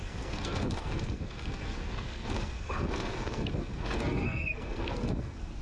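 Downhill mountain bike ridden over rough ground: wind buffeting the microphone, with rapid rattles and knocks throughout, and a short high squeal about four and a half seconds in.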